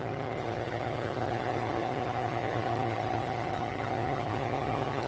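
Off-road vehicle's engine running at a steady speed while driving, heard from inside the cab, an even drone that neither rises nor falls.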